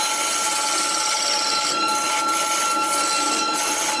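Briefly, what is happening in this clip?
Wood lathe running with a steady whine while a hand-held turning tool cuts into the spinning wooden blank.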